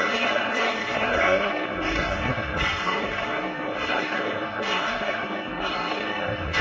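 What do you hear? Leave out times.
A ring of six heavy church bells, tenor 18 cwt in E, being rung down from outside the tower: strokes come in quick, overlapping succession as the bells are lowered. A few low rumbles swell up now and then under the bells.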